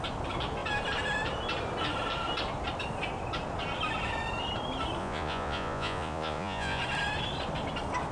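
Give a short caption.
Guinea fowl calling, short harsh calls repeated in rapid chattering runs over steady outdoor hiss.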